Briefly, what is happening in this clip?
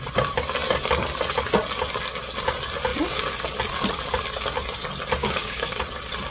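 Chopped celery sizzling in hot olive oil in a stainless steel stockpot, stirred with a wooden spoon.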